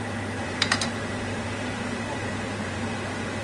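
Steady electrical hum with a faint high tone, with a sharp click just after the start and two or three quick clicks about half a second in as a plastic stirring spoon knocks against a nonstick frying pan.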